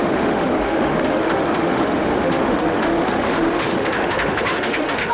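Loud, steady cabin noise inside a Boeing 737-800 rolling out on the runway after landing, spoilers up: the rush of the engines and airflow. From about four seconds in, a quick, irregular run of sharp knocks or clicks joins it.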